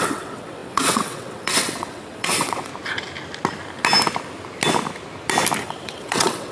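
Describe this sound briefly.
A cleaver knocking against a giant sea snail's shell, chipping it open piece by piece.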